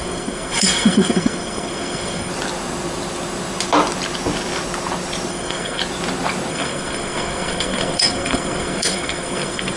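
A metal spoon clinking against a ceramic cereal bowl of oats and muesli, four sharp clinks spread out with quiet between them.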